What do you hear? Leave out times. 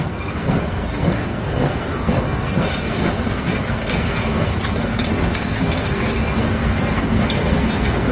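Steam-hauled train heard from an open coach window: the ex-Deutsche Reichsbahn class 50 locomotive 50 3673 working ahead, with regular beats and wheel clatter, getting steadily louder.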